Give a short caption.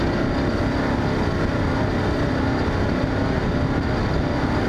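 Off-road race car engine running hard at speed on a dirt track, its revs rising and falling again and again over a steady rush of wind and road noise, heard from on board the car.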